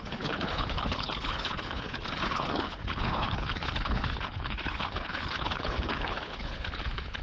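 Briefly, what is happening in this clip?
Mountain bike rattling at speed down loose scree: a continuous clatter of tyres crunching and bouncing over rock, made of many small sharp knocks.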